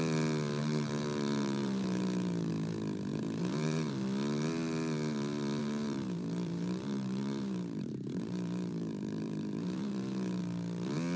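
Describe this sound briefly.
Radio-controlled model airplane engine running.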